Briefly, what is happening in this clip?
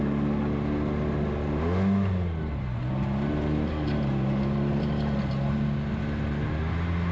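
Side-by-side UTV engine running steadily under throttle.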